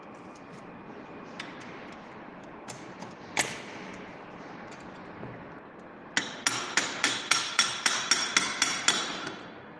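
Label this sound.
metal tapping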